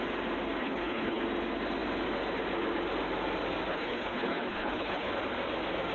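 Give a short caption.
John Deere 7020's turbocharged six-cylinder diesel engine running steadily, heard loud from inside the tractor's cab.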